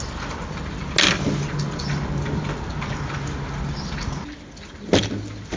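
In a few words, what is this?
paint tubes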